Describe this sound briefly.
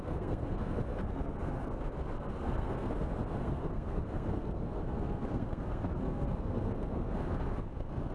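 Wind rushing over a helmet-mounted camera's bare microphone at highway speed, mixed with the Suzuki DR650's single-cylinder engine running steadily.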